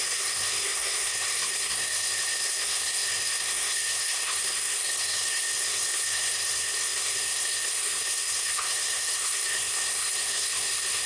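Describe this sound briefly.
Large sawmill band saw running steadily as it cuts lengthwise through a log: a loud, even, high hiss with a few constant tones.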